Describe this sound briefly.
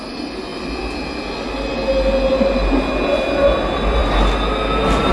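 Electric tram pulling away from a stop, heard from inside the passenger saloon: the traction motor whine rises slowly in pitch as it picks up speed, over the rumble of the wheels on the rails.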